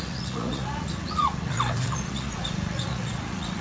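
Puppy whimpering: a few faint, short whines that rise and fall in pitch, over a steady low hum.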